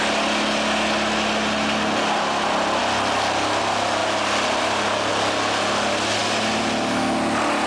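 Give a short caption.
Woodsman 337-FC 24-inch wood chipper running steadily and loud as whole trees are fed into it and chipped.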